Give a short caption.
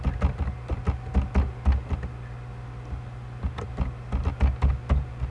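Typing on a computer keyboard: irregular runs of keystrokes with short pauses, each key a dull tap, over a steady low hum.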